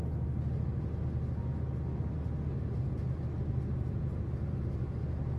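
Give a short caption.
Steady engine drone and road noise inside a truck cab while cruising on a highway, with a low, unchanging hum.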